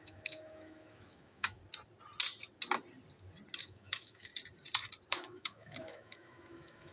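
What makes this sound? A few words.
plastic handling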